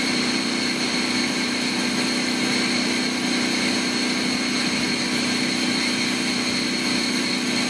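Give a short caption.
Steady drone and whine of an MV-22 Osprey's turbine engines running, with several held tones.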